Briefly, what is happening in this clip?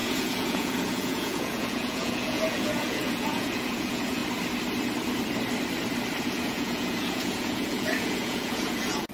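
A fire truck's engine running steadily: a constant drone with a faint steady hum, and faint voices in the distance.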